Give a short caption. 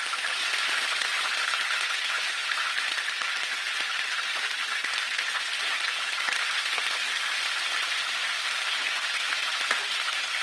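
Battered and whole squid frying in hot oil in a pan: a steady crackling sizzle with scattered sharp pops.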